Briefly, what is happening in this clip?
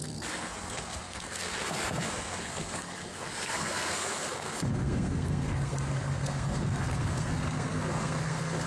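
An engine runs at a steady pitch.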